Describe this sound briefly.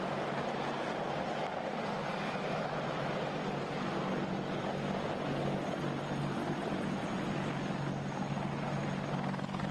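AH-64 Apache attack helicopter flying low.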